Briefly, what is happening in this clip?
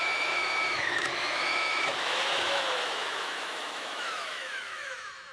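Corded hammer drill boring a spade bit down through nail-studded lumber. The motor's pitch dips and recovers again and again as the bit bites and frees.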